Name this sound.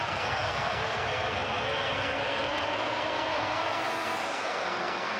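crowd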